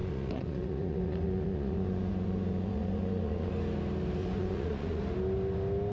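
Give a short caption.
Side-by-side UTV engine running at steady, moderate revs, heard from inside the vehicle's cab, with a couple of brief wavers in pitch as the throttle is eased and reapplied.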